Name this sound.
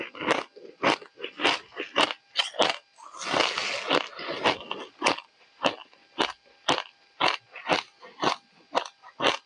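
ice chewing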